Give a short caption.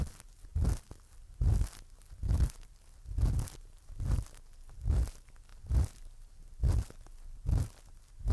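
ASMR head-patting sound.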